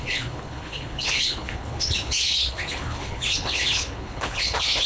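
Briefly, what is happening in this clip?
Small birds chirping over and over in short, high calls.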